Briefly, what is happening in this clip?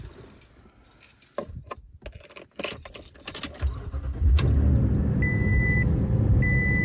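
Keys jangling and clicking.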